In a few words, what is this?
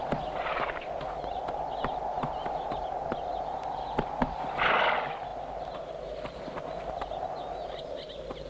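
horse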